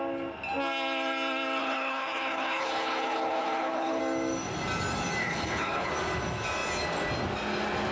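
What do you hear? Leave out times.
Burlington Northern freight train's diesel locomotives approaching with a rhythmic rumble.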